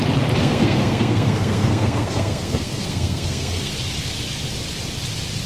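Rain-and-thunder storm effect: a steady hiss of rain over deep rolling thunder, loudest at first and slowly easing off.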